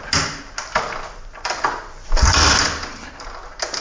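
Attempt to start a 1997 Suzuki DR350's single-cylinder engine, which does not catch: a few mechanical clacks, then one heavier thump about two and a half seconds in, with no running engine after it.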